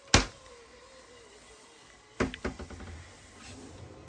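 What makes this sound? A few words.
fridge door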